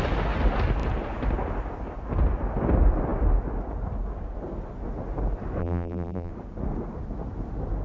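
Thunder: a long rolling rumble that swells a few times and slowly fades away.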